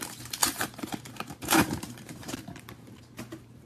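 Foil trading-card pack torn open and crinkled by hand: a run of sharp crackles over the first two and a half seconds, then only a few faint clicks.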